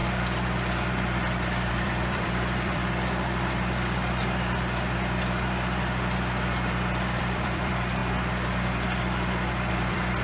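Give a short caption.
Antonio Carraro TRX 9900 compact tractor's diesel engine running at a steady working speed while driving a rear-mounted rotary tiller (rotavator) through the soil.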